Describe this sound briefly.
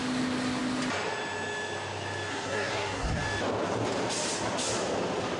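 Factory shop-floor ambience: a steady machine hum and air noise that change abruptly a few times, with several low thumps.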